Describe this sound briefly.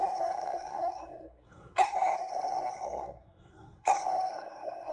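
A French bulldog howling.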